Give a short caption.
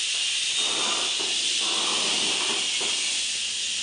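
The qigong liver healing sound.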